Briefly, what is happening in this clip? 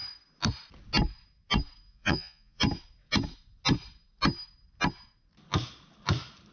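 Hatchet chopping a wooden pole.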